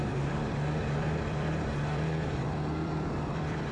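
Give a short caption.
Snowmobile engine heard from onboard while riding.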